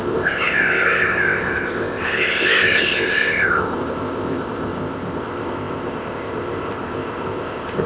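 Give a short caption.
R62A subway car running through a tunnel, with a steady rumble and rattle of wheels on track.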